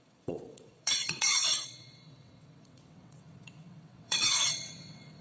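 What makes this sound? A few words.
spoon and glass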